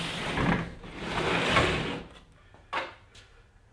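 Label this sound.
reciprocating saw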